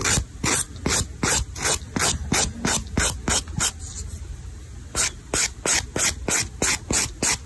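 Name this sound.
nail file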